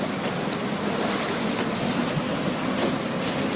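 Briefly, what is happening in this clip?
Inland motor cargo barge coming alongside: a steady low engine hum under an even wash of water and wind noise.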